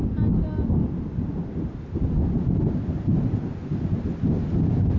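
Heavy rain with rolling thunder: a deep rumble that keeps swelling and fading beneath the even hiss of falling rain.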